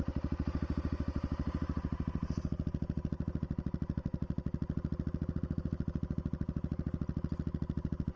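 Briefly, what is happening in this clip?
Honda XR650L's single-cylinder engine idling steadily, in an even, regular pulse.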